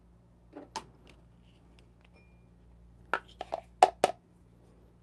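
Ground coffee knocked out of a hand grinder's catch cup into a V60 dripper: a couple of light taps about half a second in, then a quick run of sharp taps near three and a half seconds in.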